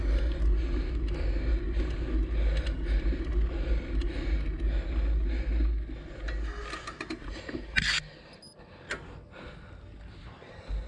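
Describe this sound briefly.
A motor running steadily with a low rumble, overlaid with frequent rattling and scraping clicks.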